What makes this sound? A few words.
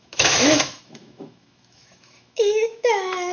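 child singing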